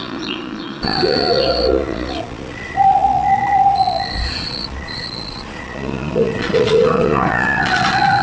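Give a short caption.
Nature ambience.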